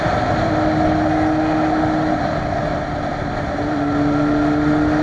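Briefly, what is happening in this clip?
Motorcycle engine running under way.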